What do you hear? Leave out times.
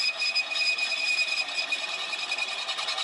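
Bench drill press with a 12 mm bit cutting into 5 mm steel U-channel.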